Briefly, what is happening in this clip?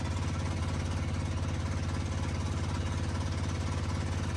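1936 Ford truck's flathead V8 running loud and open, with no exhaust system, as the truck drives down the road; a steady, heavy rumble with a rapid pulsing beat.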